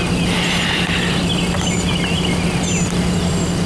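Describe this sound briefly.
Outdoor lakeside ambience: small birds chirping and twittering on and off, over a steady low hum, with a few faint clicks.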